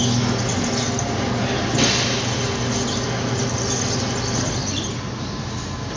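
Tire-changing machine in use on a car wheel: a steady mechanical hum with a short hiss of air about one and a half seconds in.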